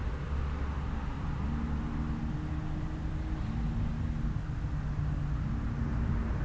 Près du terrain de football de Chindrieux, Robi le robot tondeur parcours la pelouse en obliques perpétuelles. Circulation sur la RD 991.